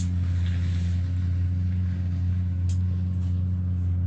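Steady low mechanical hum at an even pitch, with a couple of faint clicks.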